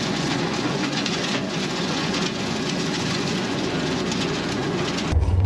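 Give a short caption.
Tractor-drawn rotary cutter (bush hog) running through brush: a dense, steady noise of engine and cutter.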